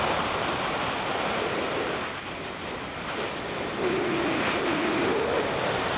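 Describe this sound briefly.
BMW G650GS single-cylinder motorcycle engine running under way, its revs dropping and climbing several times with throttle and gear changes, under heavy wind noise on the microphone.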